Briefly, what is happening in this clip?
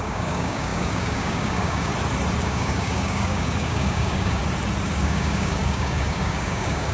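Gentle sea surf washing in over a flat sandy beach at the water's edge: a steady hiss of small breaking waves and foam.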